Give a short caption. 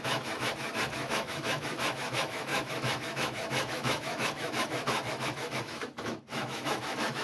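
Handsaw cutting cherry stock in a wooden mitre box.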